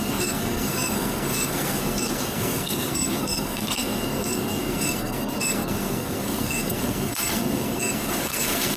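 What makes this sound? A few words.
ECG monitor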